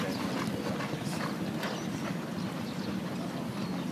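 Racehorses' hooves on the dirt track, a run of irregular hoofbeats strongest in the first two seconds over a steady low background rush.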